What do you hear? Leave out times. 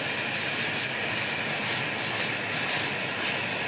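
Steady hiss of a handheld butane hot-air tool's burner blowing hot air onto red dual-wall heat shrink over a crimped battery lug terminal, shrinking it down.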